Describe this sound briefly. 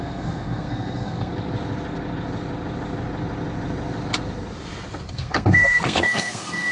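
Toyota Innova engine idling steadily as the revs settle.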